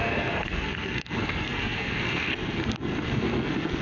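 Heavy rain and wind gusting over the microphone in a thunderstorm, a loud steady rush, with two sharp taps about one and two and a half seconds in.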